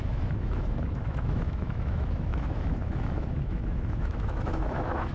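Heavy wind buffeting on the microphone of a camera riding a downhill mountain bike at speed, a steady low rumble with scattered clicks and rattles from the bike over the rough grass.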